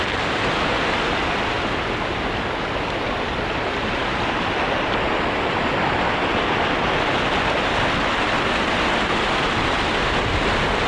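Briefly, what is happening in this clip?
Kagami River running over its bed: a steady rush of water that slowly swells and fades.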